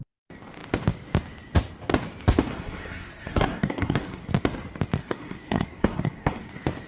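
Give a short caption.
Fireworks going off: a long, irregular string of sharp bangs and crackles, with a faint steady whistle beneath them.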